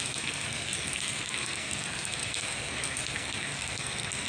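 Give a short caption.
Steady rain falling on a wet concrete yard and trees: an even hiss dotted with many sharp ticks of individual drops landing close by.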